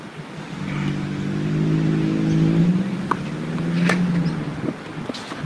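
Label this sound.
vehicle engine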